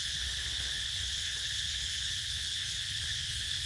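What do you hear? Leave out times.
Steady high-pitched drone of forest insects, unbroken.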